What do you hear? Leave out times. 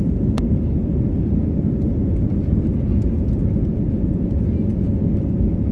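Jet airliner's engines at take-off thrust heard from inside the cabin: a loud, steady low rumble through the take-off roll and lift-off, with a few faint clicks.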